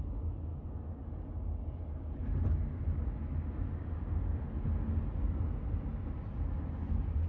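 Steady road and engine rumble of a car at highway speed, heard inside the cabin.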